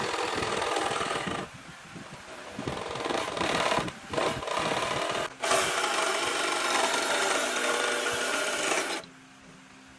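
Electric jigsaw cutting a notch into the end of a wooden board, the blade rasping through the wood in several runs with short breaks. The saw stops about a second before the end.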